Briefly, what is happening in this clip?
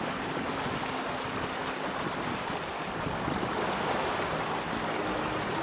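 Boat engines running and water rushing along the hulls, with wind on the microphone; a faint engine hum shifts in pitch now and then.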